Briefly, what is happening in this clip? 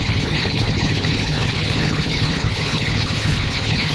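Band sawmill running steadily, its band-saw blade cutting lengthwise through a thick timber slab: a continuous low machine drone with a hiss from the cut.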